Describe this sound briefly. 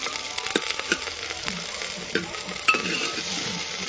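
Sliced onions sizzling in hot oil in a metal pot over a wood fire, stirred with a steel ladle that knocks and scrapes against the pot many times.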